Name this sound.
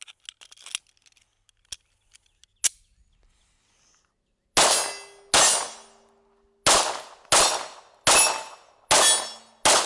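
pistol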